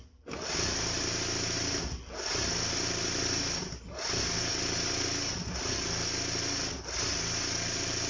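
Embroidery sewing machine running and stitching, in stretches of one to two seconds broken by brief pauses as the hoop is turned little by little.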